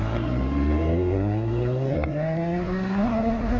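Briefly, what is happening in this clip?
A motor vehicle engine running steadily.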